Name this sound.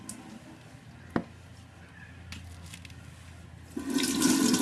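water tap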